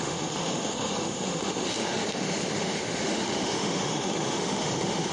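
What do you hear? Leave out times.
Propane torch with a wide flame-spreader tip burning steadily: a continuous hiss.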